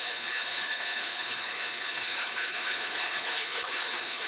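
Steady noise of a plant growth chamber's fans and climate unit running with its door open, with a faint steady tone under it. Two sharp clicks sound, about two seconds in and again just before four seconds.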